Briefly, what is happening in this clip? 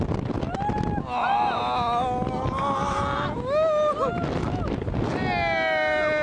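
Riders on a swinging thrill ride yelling again and again in short calls that rise and fall in pitch, with some held notes. Wind rushes over the camera microphone throughout.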